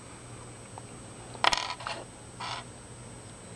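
A sharp click about one and a half seconds in, then a brief scrape about a second later, as a small wire-lead resistor is picked up and handled. A steady low hum runs underneath.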